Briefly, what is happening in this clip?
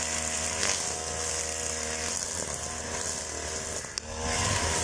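Petrol string trimmer running at high revs, its line cutting grass with a steady high hiss over the engine note.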